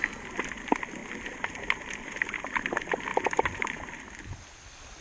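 Underwater sound through the camera's housing: a low wash dotted with many irregular short clicks and crackles, which thin out and fade after about four seconds.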